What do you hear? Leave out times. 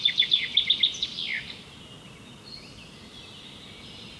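Forest songbirds singing.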